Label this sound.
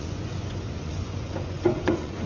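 metal clinks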